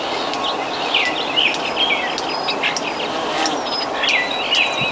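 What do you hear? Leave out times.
Many short bird chirps and twitters, the loudest sounds, over a steady hum of many bees working a flowering holly tree.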